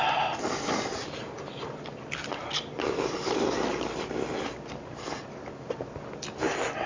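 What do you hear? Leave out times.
Close-miked eating of spicy instant ramyeon noodles and green onion kimchi: several long, noisy slurps of noodles.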